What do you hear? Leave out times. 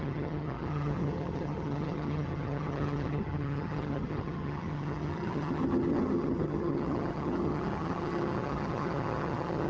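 A Cat D5K crawler dozer's diesel engine running steadily under load while the dozer pushes dirt. Its note steps up and down in pitch a few times.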